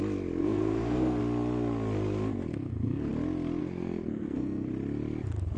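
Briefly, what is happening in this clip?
Trail motorcycle engine revving up and down over and over under changing throttle as the bike is ridden over a rough dirt track, with the bike's frame clattering.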